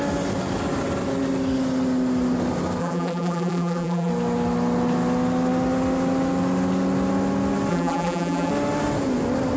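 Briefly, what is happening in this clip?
Kawasaki Ninja ZX-6R 636 inline-four engine accelerating hard from the rider's seat: the revs climb and fall back at each upshift, about four shifts.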